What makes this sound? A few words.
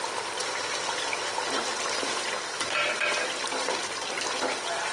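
food sizzling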